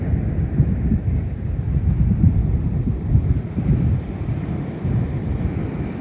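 Wind buffeting the microphone in uneven gusts: a loud low rumble that rises and falls.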